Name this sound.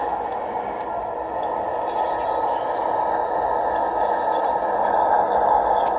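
model train sound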